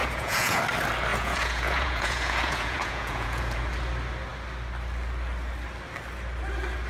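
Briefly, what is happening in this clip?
Hockey skate blades carving and scraping on rink ice, with several louder, longer scrapes from hard stops or sharp turns, over a steady low hum.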